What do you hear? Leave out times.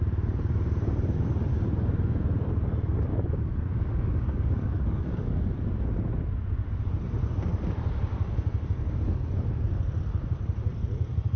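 Motorcycle engine running while the bike is ridden through slow traffic, heard from on the bike over a heavy, steady low rumble.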